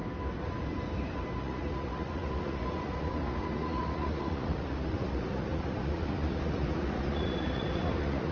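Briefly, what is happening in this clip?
JR Freight EH500 electric locomotive hauling container wagons, moving off slowly after a brief stop: a steady rumble that slowly grows louder.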